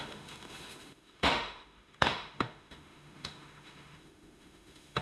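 Sharp knocks and clacks of a non-stick frying pan and cooking utensils being handled on the stovetop, a few at irregular intervals. The loudest comes about a second in, with a short hiss after it.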